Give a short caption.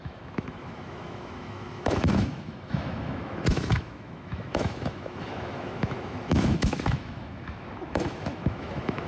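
A 36-shot 3-inch firework cake firing shell after shell.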